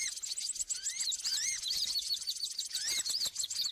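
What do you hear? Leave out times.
Bird-lure recording of songbirds calling: dense high chirping and rapid chattering.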